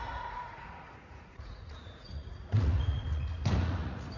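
Two loud, low thuds about a second apart from a table tennis player's feet landing on a wooden sports-hall floor.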